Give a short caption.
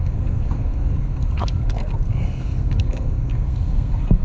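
Water sloshing and lapping around shoreline rocks as a large snook is held in the water to revive it, with small splashes and drips over a steady low rumble.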